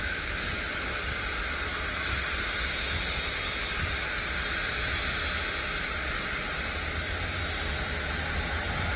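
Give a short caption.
Jet airliner's engines running at a steady level, with a deep rumble underneath.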